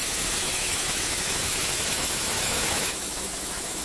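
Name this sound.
workshop machine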